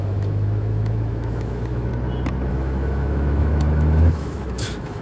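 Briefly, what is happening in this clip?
Low steady drone of a car being driven, heard from inside the cabin.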